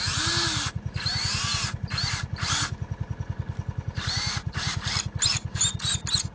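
Cordless drill turning a nut-driver extension on a worm-drive band clamp: a few longer runs with the motor whine rising and falling, then a quick series of short trigger bursts near the end as the clamp is run down tight. A steady low rhythmic throb runs underneath.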